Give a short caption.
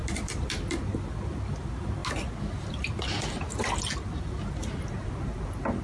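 Irregular small splashes and drips of shallow water in a plastic tub, stirred by a snapping turtle and a prodding wooden stick.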